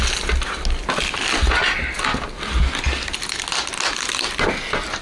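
Whole roasted turkey being torn apart by hand: crisp, charred skin and meat ripping with irregular crackles and crunches, and a few dull thumps.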